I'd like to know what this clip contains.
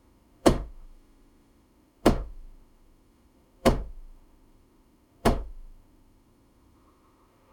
Soundscapes > Other
Bosch Tassimo coffee machine
I recorded the sound of my Tassimo coffee machine. The entire brewing process is recorded — from start to the finished cup of coffee. Recorded with a Zoom H1n and a Movo X1-Mini microphone mounted on a mini tripod.
coffee, coffee-machine, H1n, kitchen, MovoX1-mini, tassimo